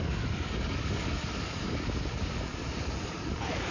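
Wind rumbling on the microphone over the wash of surf on a beach; the sound turns brighter and hissier near the end.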